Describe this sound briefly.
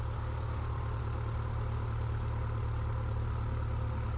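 Cessna 172's piston engine and propeller idling with a steady low hum while the plane rolls out on the runway after landing.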